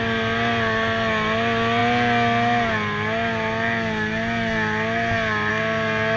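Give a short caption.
Snowmobile's two-stroke engine at high revs under load, climbing a steep snow slope.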